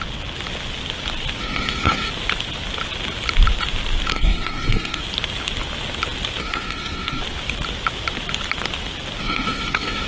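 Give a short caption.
Steady rain with many scattered, sharp raindrop ticks.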